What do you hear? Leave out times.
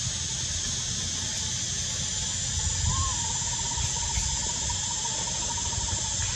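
Outdoor ambience of insects shrilling steadily at a high pitch, with a faint thin continuous tone beneath.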